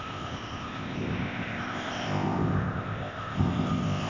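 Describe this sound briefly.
A road vehicle drawing near and passing close by, its engine and tyre noise growing steadily louder.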